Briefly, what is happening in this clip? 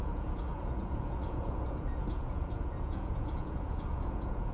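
Steady road and engine noise of a car driving at highway speed.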